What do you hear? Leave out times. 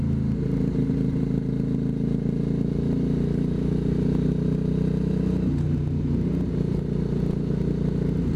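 Motorcycle engine heard from the rider's onboard camera at town speed.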